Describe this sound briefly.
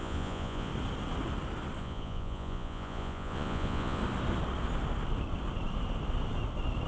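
Rushing airflow and wind buffeting on the on-board camera of a Musger MG12a glider in flight.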